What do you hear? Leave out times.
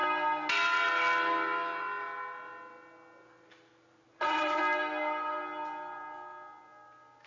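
Tuned church bells in a bell tower rung as a concerto: about nine single strokes on bells of different pitch, irregularly spaced, each one ringing on and dying away, with a longer pause before the last stroke.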